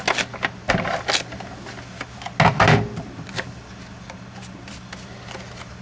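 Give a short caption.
Adhesive tape being pulled off and pressed onto cardstock pieces, with paper being handled.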